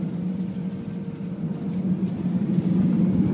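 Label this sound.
jet engine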